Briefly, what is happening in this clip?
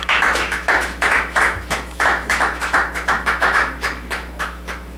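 A small audience applauding, with the separate hand claps distinct.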